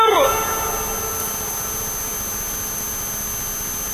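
Muezzin's maghrib call to prayer (adhan): a held, melismatic sung phrase slides down in pitch and ends about half a second in. A pause between phrases follows, with only a steady background hum.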